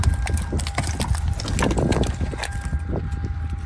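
Irregular sharp taps and knocks, several a second, over a low steady rumble, with a faint steady tone coming in about a second in.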